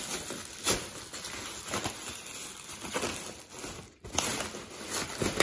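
Thin plastic bag rustling and crinkling as a plastic hubcap is worked out of it, with several sharper crackles.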